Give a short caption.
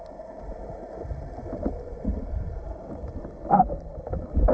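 Muffled underwater sound picked up by an action camera while snorkeling: irregular low rumbles and sloshing of water as the swimmer moves.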